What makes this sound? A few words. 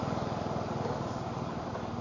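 motor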